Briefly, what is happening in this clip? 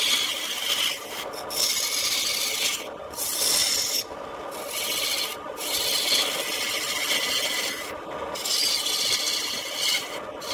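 Woodturning gouge cutting a spinning wooden cylinder on an electric lathe: a continuous rasping hiss of shavings peeling off, broken many times by brief gaps where the tool lifts away. Under it runs the steady hum of the lathe's motor.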